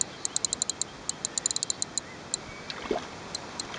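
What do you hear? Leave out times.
A hooked carp splashing at the surface close to the bank, with several separate splashes.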